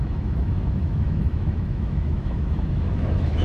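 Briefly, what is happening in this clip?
Empty open freight wagons rolling past on the rails: a steady low rumble and clatter of steel wheels.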